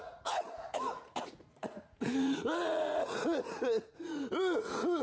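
A person's voice coughing and gagging in a run of wordless pitched cries, which come shorter and faster near the end.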